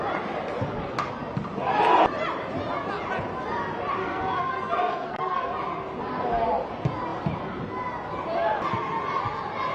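Unclear voices of football players and coaches calling out on the pitch during a match, with a louder sharp burst about one and a half seconds in.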